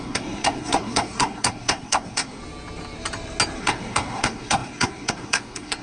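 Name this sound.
hammer and chisel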